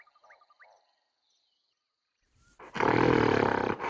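Silverback mountain gorilla roaring: one loud, rough call that begins a little under three seconds in, after faint chirping and a moment of near silence.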